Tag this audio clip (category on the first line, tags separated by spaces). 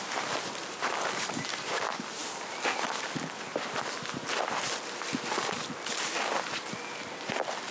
Soundscapes > Nature
dirt field-recording nature walking ambiance walk steps footsteps